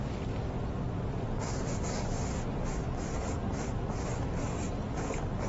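A paintbrush working paint onto stretched canvas: a quick run of short, faint, scratchy brush strokes, about three a second, starting about one and a half seconds in, over a low room hum.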